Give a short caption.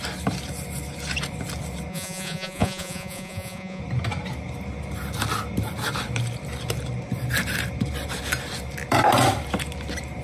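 Whole pomfret deep-frying in hot oil in a wok.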